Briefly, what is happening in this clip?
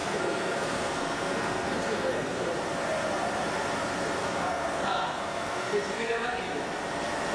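Indistinct chatter of several voices over a steady hum with a few constant tones.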